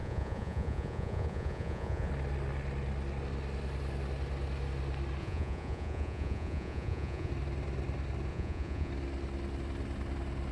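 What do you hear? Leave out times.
Helicopter overhead, its rotor and engine running at a steady level throughout, while it works a longline pickup.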